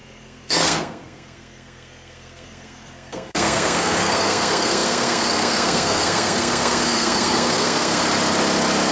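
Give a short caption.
Pneumatic air hammer with a sheet-metal cutting bit, rattling as it cuts through galvanized steel ductwork.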